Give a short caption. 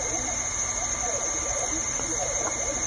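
Laser engraver at work, its stepper motors chirping in quick rising and falling pitches as the turntable and laser head make short back-and-forth engraving moves, over a steady high-pitched whine and a low hum.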